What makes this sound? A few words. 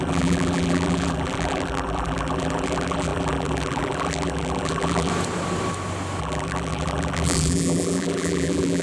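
car engine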